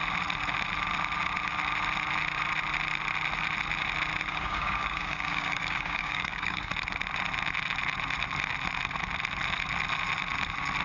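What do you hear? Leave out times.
Racing kart engine heard from on board, running hard without a break. Its pitch rises and falls gently as the kart speeds up and slows.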